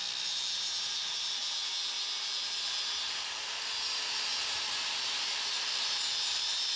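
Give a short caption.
Electric angle grinder running with an abrasive disc pressed against stainless steel, grinding down a weld on a hollow square tube.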